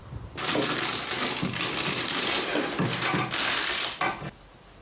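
Plastic wrapping crinkling and rustling as it is handled, starting about half a second in and going on in uneven surges until shortly before the end.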